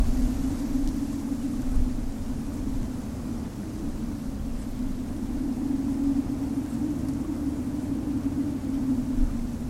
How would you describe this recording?
droning, humming electro wires in the spring's wind